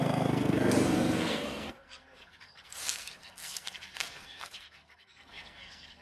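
Small model-airplane engine buzzing loudly overhead, cut off abruptly about one and a half seconds in. A much quieter stretch follows with a few brief, scattered calls.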